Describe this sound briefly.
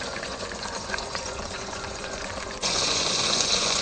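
Breadcrumb-coated barracuda deep-frying in a pot of hot oil.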